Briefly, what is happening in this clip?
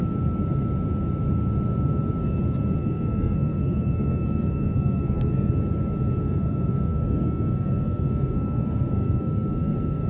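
Steady jet aircraft noise in flight, heard from on board the tanker.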